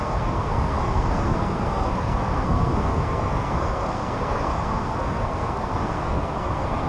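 Steady wind buffeting the microphone: a low, even rushing noise with no distinct events.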